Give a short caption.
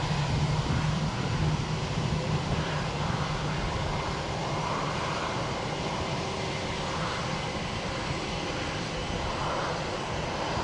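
Embraer 175 jet's two General Electric CF34 turbofan engines running at low taxi power as the airliner rolls along and lines up on the runway. A steady jet whine over a rumble.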